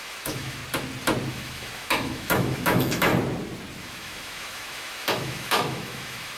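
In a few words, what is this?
hammer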